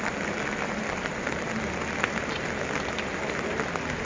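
Steady rain, a continuous hiss with scattered sharp drop ticks.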